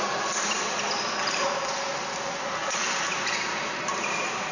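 Badminton rally in a large sports hall: a few sharp racket hits on the shuttlecock, over the echoing hubbub of players and voices from the surrounding courts.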